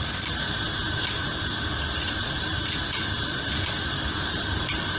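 Kitchen scissors snipping fresh coriander sprigs, about eight short crisp snips at uneven intervals.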